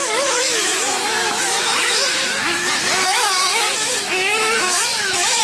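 Several 1/8-scale off-road RC buggies racing, their small motors buzzing with a pitch that rises and falls constantly as they accelerate and slow through the corners.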